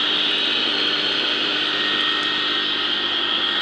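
Electric peanut butter grinding machine (colloid mill) running: a loud, steady high whine over a lower hum.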